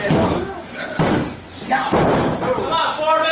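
Several loud thuds on a wrestling ring's canvas during a pin, with voices shouting near the end.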